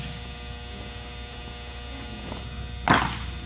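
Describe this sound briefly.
Pitched baseballs landing with sharp smacks.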